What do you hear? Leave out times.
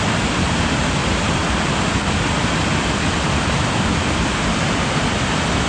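Waterfall running full after heavy rain: a loud, steady rush of falling water that does not let up.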